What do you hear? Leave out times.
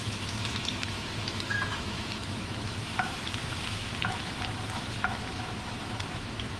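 Chopped aromatics frying in hot oil in a wok, a steady sizzle and crackle, stirred with a wooden spatula.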